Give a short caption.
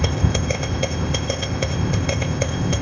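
Audible pedestrian-crossing signal ticking in an even, repeating rhythm, over a steady low hum of city traffic.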